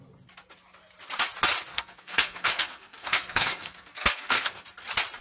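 Wooden treadle handloom weaving, its shuttle and beater clacking in a fast, steady rhythm of about two to three sharp knocks a second, building up about half a second in.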